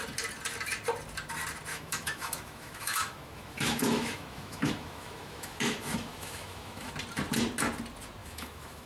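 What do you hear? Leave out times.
Parts of a Ubiquiti AirFiber 24 radio, its finned aluminium housing and white plastic reflector cradle, knocking and clicking as they are fitted back together by hand. The knocks come irregularly, in small clusters.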